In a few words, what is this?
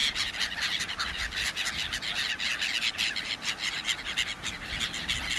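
bird wings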